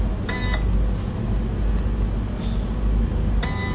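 Small stepping motor on a positioning stage jogging under a Vexta SG8030J pulse controller, running with a steady whine at its set jog speed: a short burst about half a second in, then a longer run of about a second near the end. Faint clicks of the controller's buttons fall in between.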